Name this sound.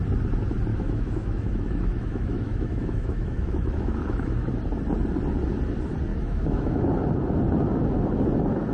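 fountain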